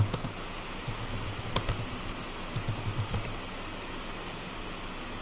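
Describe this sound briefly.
Typing on a computer keyboard.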